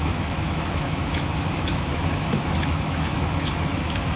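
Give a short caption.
Eating sounds of buffalo chicken wings being eaten by hand: chewing, lip smacks and meat being pulled off the bone, heard as small scattered wet clicks over a steady low room hum.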